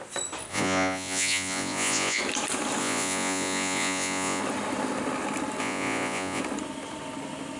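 Hands working wet stoneware clay on a spinning potter's wheel. There is a loud wet thump about a second in and a few sharp squelching clicks, then a steady wet swishing of clay and slip under the hands over a low hum.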